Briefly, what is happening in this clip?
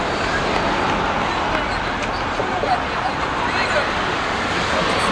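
Busy outdoor street ambience.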